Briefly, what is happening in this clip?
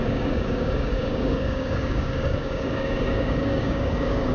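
Motorcycle engine, the V-twin of a 2009 Suzuki DL650 V-Strom, running steadily at a slowly drifting speed under a heavy rumble of wind on the microphone, as when riding along at an even pace.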